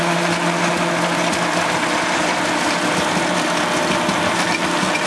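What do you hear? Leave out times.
Tractor engine running under steady load while a PTO-driven Valentini FR rotary tiller churns through soil. A steady mechanical drone whose engine note shifts in pitch a couple of times.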